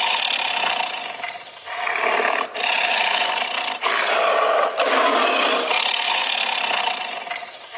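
Tiger roaring and snarling in several long, harsh roars with brief breaks between them, cutting off suddenly near the end.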